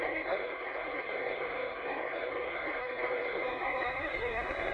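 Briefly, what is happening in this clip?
Steady static-like hiss with several faint held tones running underneath it.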